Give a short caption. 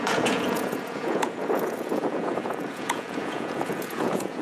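Outdoor hubbub of distant voices and activity, with a few sharp clacks at irregular intervals.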